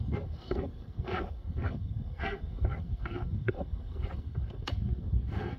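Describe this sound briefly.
Honeybees buzzing around opened hives, with many short buzzes of single bees passing close to the microphone over a steady low rumble.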